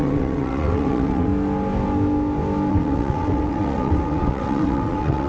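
Twin Honda BF250 V6 four-stroke outboard engines running flat out at wide-open throttle, with a steady whine that creeps up in pitch as they are trimmed out toward top speed. A constant rush of wind and water runs underneath.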